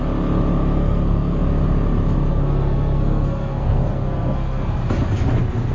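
Vehicle engine running steadily under way, with road and tyre noise from driving over rough, sandy ground.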